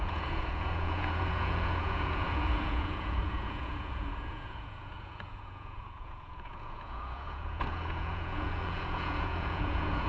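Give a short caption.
Motorcycle engine running while riding, with no speech.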